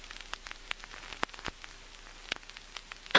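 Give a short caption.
Surface crackle of an old recording: scattered clicks and pops over a steady hiss and low hum.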